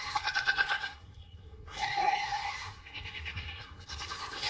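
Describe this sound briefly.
A goat screaming.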